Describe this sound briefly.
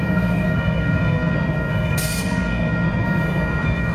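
A freight train rolling past with a steady rumble of wheels and cars, along with the diesel engine of a Kansas City Southern GE locomotive working as a distributed-power unit.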